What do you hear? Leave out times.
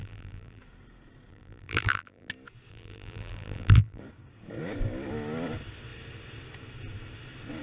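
KTM 300 two-stroke dirt bike engine revving up and down as the rider works the throttle on a trail. Sharp knocks and clatter are scattered through it.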